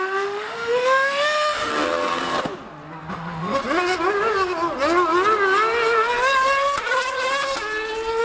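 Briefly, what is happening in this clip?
2013 Mercedes Formula One car's 2.4-litre V8 revving hard during donuts, its pitch swinging up and down as the rear tyres spin.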